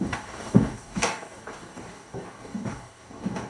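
Footsteps of a person walking away across a room: six or seven hard steps about half a second apart, with one sharper click near the middle.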